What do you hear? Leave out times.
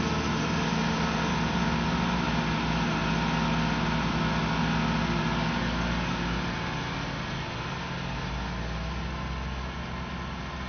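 The gasoline engine of a Woodland Mills HM130 portable bandsaw mill runs steadily without cutting.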